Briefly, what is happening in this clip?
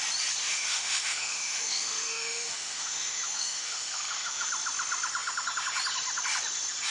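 Jungle ambience: a continuous high-pitched insect drone.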